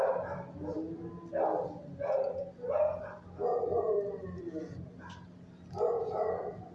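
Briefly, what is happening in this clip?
Dog barking repeatedly in bouts of short barks.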